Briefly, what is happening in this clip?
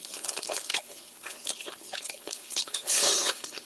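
Close-miked eating of sauce-covered chicken wings: biting and pulling meat off the bone and chewing, heard as many irregular wet clicks and smacks.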